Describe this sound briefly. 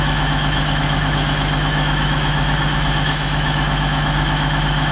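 A standing train idling with a steady hum from its engine or traction equipment, unchanging throughout.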